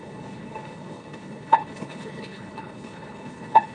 Muhlenberg College Crosswalk, West Chew Street, Allentown, PA, USA - Chew St. Crosswalk
recording of the automated crosswalk that goes between the two sides of chew street. This crosswalk warns pedestrians to be careful when crossing the street